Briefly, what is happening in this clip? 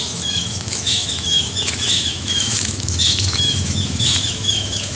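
Dry leaves and bamboo litter crunching and rustling underfoot in irregular short crackles, as a person and a leashed cat walk through them.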